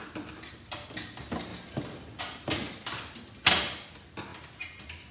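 Irregular light metallic clicks and taps of a screwdriver working inside a toaster's steel frame, reaching for a hard-to-get screw among the wiring. One sharper click about three and a half seconds in is the loudest.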